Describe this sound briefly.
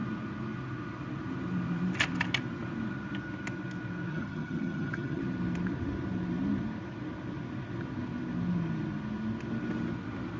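Strong thunderstorm wind rushing low and steady.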